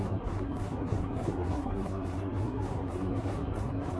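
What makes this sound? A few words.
painting strokes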